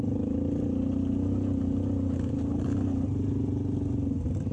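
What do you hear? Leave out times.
Snorkeled ATV engine running under load as it wades through deep muddy water.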